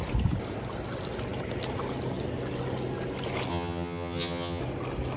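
Water splashing briefly at the start as a small largemouth bass is dropped back into the lake, then a steady wash of wind and lapping lake water with a low steady hum under it and a single sharp click about four and a half seconds in.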